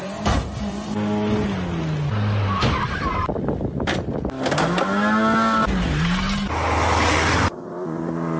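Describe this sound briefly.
Car engines revving hard, their pitch rising and falling again and again, in several short clips cut abruptly one after another.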